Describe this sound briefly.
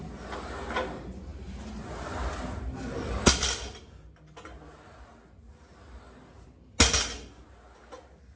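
A 405 lb loaded barbell set down on a rubber gym floor between deadlift reps.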